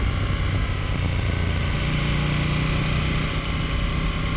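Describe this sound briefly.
Motorcycle engine running at moderate road speed, heard from the rider's seat over wind and road noise; its note rises and falls with the throttle.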